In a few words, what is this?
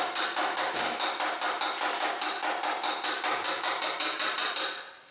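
metal tapping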